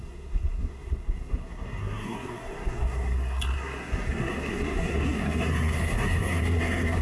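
A Land Rover Defender's engine running, rising and growing louder from about two seconds in, with a low rumble, as the vehicle works in soft sand with a caravan hitched behind it.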